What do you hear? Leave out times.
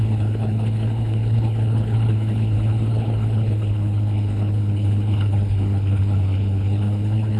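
ATV engine running steadily while riding along a gravel road.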